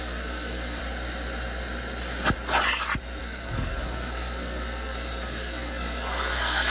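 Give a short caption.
Upholstery extractor running, its clear plastic hand tool sucking rinse water and dirt out of a fabric car seat with a steady suction hiss over a low motor hum.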